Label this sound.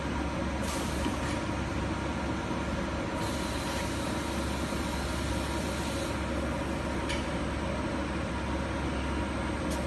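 glass cutting machine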